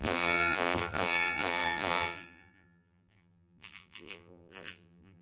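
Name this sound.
handgun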